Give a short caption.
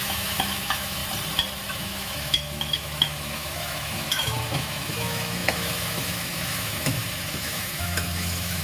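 Ground horse gram (gahat) paste sizzling in hot ghee in an iron kadhai while a steel ladle stirs and scrapes it, with irregular sharp clicks of the ladle against the pan.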